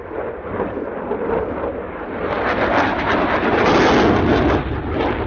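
Jet noise from a Dassault Rafale's twin Snecma M88 turbofans during a display manoeuvre. It swells to its loudest about three and a half seconds in, with a harsh crackle, then eases off.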